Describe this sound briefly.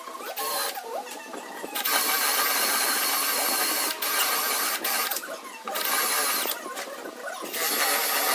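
Cordless drill with a hinge-boring bit cutting cup holes for concealed hinges into a wooden cabinet-door frame.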